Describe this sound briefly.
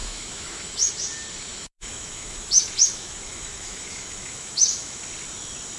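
Tropical forest ambience.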